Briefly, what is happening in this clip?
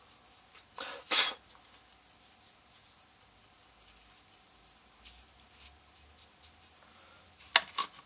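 Light knocks and clinks of copper boiler tubes being picked up and handled.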